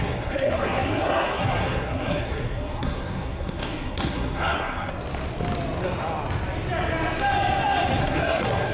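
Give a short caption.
Gym sound of a youth basketball game.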